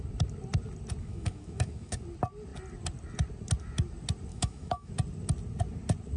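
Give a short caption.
Garlic and ginger pounded into a paste with a pestle.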